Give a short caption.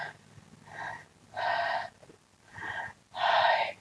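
A woman breathing in short, audible breaths through the mouth, faint, about six breaths in quick succession.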